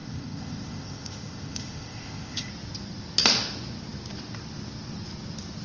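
Small screwdriver working the screw terminal of an L298N motor driver board: a few faint clicks and scrapes and one sharper metallic click about three and a half seconds in, over a steady hum.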